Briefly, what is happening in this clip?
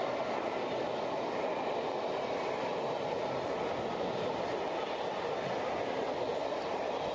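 LNER A3 steam locomotive 60103 Flying Scotsman, a three-cylinder engine, running through at speed.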